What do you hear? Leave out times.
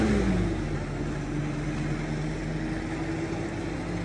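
A bus engine pulling away and fading.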